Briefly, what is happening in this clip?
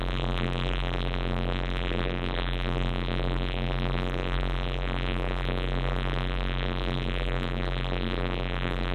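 HK-500GT electric RC helicopter in flight, heard from a camera mounted on the machine: a steady hum of motor and rotor, holding one even pitch.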